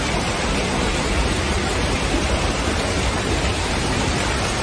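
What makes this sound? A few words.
waterfall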